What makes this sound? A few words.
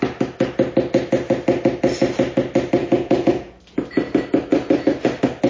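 floor tiles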